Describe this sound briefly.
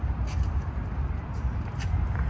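Wood fire burning in the firebox of an offset smoker as split logs are added.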